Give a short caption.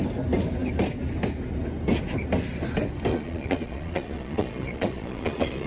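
Slow-moving train rolling past at close range, mostly freight cars and old passenger coaches: a steady rumble with wheels clicking and clunking over rail joints, and a faint wheel squeal.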